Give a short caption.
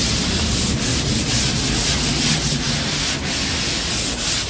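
Sandpaper on a hand sanding block rubbing back and forth over cured body filler (Bondo) on a car's quarter panel, in quick, steady strokes.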